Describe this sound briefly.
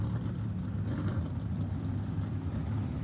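Dirt modified race car's V8 engine running at idle close by, a loud, rapid pulsing beat.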